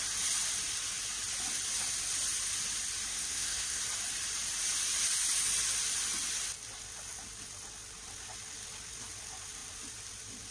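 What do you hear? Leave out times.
Ground spice paste (shallots, garlic, red chillies, turmeric) hits hot oil in a wok and sizzles loudly as it is stir-fried with a spatula.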